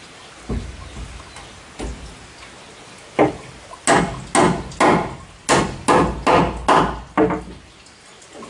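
Repeated sharp strikes on wood, about two a second for some four seconds, after a few softer knocks.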